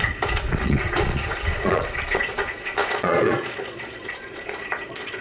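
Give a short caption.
Nigella seeds and slit green chillies sizzling and crackling in hot oil in a non-stick kadai, with sharper spitting pops now and then.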